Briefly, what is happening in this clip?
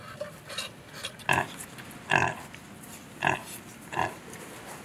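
Domestic pigs grunting.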